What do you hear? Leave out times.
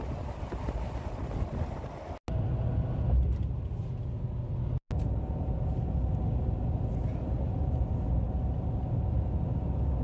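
Car driving, heard from inside the cabin: a steady low rumble of tyres and engine.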